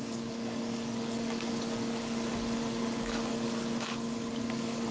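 Steady electrical hum of a running appliance, holding one low tone and a higher one over a faint rushing noise, with a few faint ticks.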